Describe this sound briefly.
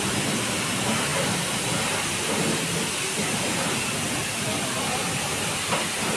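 High-pressure washer jet spraying water onto a motorcycle: a steady hiss of spray.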